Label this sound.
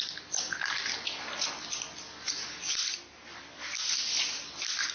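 scissors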